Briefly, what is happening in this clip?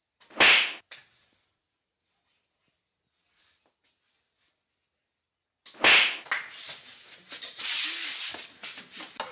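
Hand slaps on the heads and backs of people squatting in a row.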